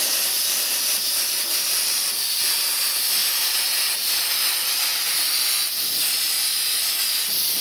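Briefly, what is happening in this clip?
Compressed-air hopper spray gun spraying a cork insulation mix onto a van's metal walls.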